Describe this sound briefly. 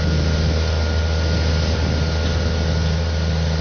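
Potato harvester at work: a heavy diesel engine drones steadily under a broad machinery noise.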